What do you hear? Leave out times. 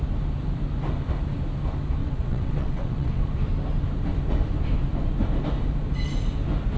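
Nankai 2200 series electric train running, heard from inside the car.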